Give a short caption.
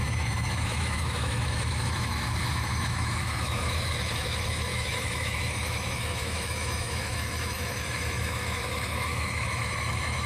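Feeler FTL-618 tool room lathe running with a steady hum.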